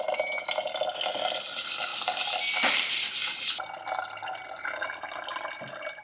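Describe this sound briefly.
Tap water running into a metal pot of rice in a stainless steel sink while hands swish and rub the grains to wash them.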